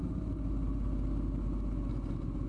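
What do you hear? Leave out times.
Suzuki V-Strom 650's V-twin engine running under way.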